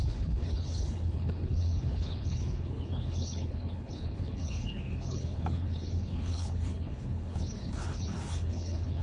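Outdoor ambience: birds chirping in short, repeated bursts over a steady low hum.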